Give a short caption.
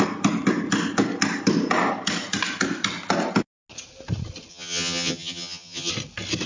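Metal spoon scraping and chipping thick frost off a freezer shelf in rapid strokes.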